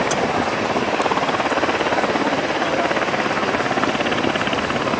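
Helicopter running: a steady rushing noise with a rapid, even beat from the rotor blades.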